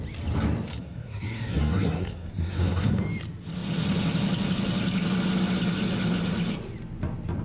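Cordless drill working through sheet-metal firewall: short trigger bursts as a twist bit drills a pilot hole, the pitch rising and falling. About three and a half seconds in, a hole saw cuts steadily for about three seconds, then stops suddenly.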